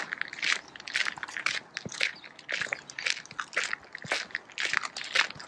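Footsteps crunching in snow at a steady walking pace, two to three crunches a second.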